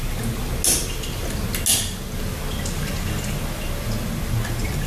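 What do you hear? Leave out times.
Sporadic light metallic clicks and taps of snap ring pliers and hand tools working a small snap ring out of a Nissan RE4R01A automatic transmission.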